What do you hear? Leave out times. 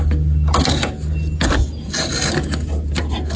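A hand twisting and working at a stuck metal radiator cap: a few sharp clicks and scrapes.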